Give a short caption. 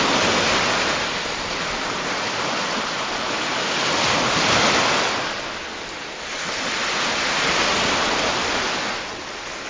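Small waves breaking and washing up a sandy beach.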